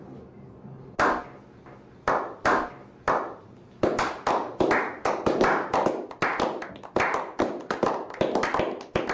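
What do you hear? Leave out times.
A small group of people doing a slow clap.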